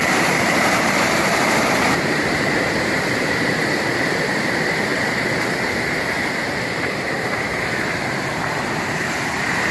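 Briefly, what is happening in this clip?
Steady rushing of a creek running over rocks.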